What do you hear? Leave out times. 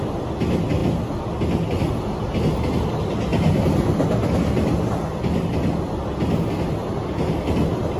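Container freight train passing at speed over a steel girder bridge: a steady heavy rumble, with the wheels clacking over rail joints in an even rhythm.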